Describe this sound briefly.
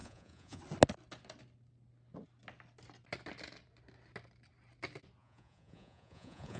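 A marble rolling and dropping down a marble run of paper chutes held with painter's tape: an uneven string of clicks, knocks and rattles.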